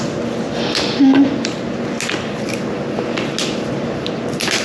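Fresh rattlesnake green beans being snapped by hand: several sharp, crisp snaps at irregular intervals.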